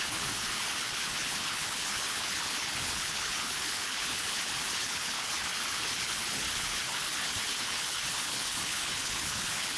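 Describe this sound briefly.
Fiber laser tube cutting machine cutting steel tube: a loud, steady hiss.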